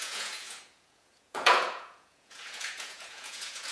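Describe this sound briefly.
Clear plastic parts bag crinkling and crackling as it is handled and opened, in irregular bursts, each starting with a sharp crackle.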